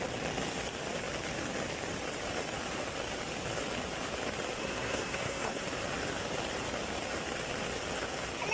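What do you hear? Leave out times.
Heavy rain falling steadily on dense foliage, a constant even hiss.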